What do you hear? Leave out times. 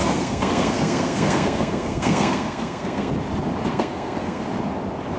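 Odakyu electric commuter train running along the platform: a motor whine gliding in pitch over steady rolling noise, with wheels clicking over rail joints and points.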